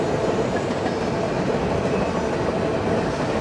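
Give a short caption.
Grain hopper cars of a freight train rolling steadily past, their wheels clacking over the rails.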